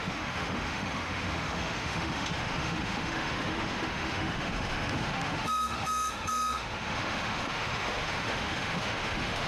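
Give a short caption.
A passenger train of heavyweight cars rolling slowly past on the rails, a steady rumble and clatter of wheels on track.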